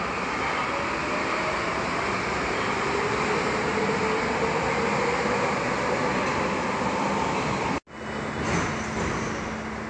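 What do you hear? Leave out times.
Nuremberg U-Bahn train pulling out of an underground station, its traction motors giving two rising whines over the rolling noise as it gathers speed.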